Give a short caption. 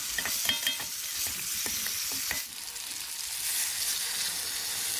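Fish pieces and potatoes frying in spiced oil in a steel kadai, sizzling, while a spatula stirs them with many short scrapes and knocks against the pan.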